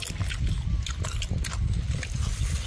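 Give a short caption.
Close-up eating sounds of a person chewing a mouthful of rice, with wet lip-smacking and many scattered sharp clicks.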